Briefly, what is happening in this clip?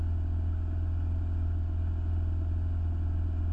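Single-engine light aircraft's piston engine and propeller droning steadily in flight, heard inside the cockpit.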